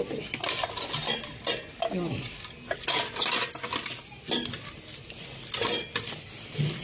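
Metal hand-press citrus squeezer clicking and clanking against a steel basin as orange halves are loaded and pressed: a string of irregular sharp metallic knocks.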